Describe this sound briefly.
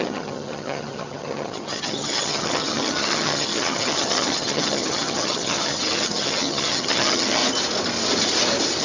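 Excavator tearing up railway track: a steady noisy rumble of machinery with clanks and knocks of metal and wood.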